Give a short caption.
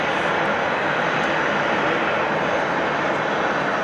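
Jet airliner engines running with a loud, steady rushing noise and a faint high whine.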